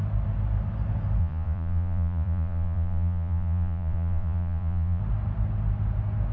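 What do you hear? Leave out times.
Steady low rumble of road noise from moving vehicles, an even drone of tyres on tarmac with no sharp events.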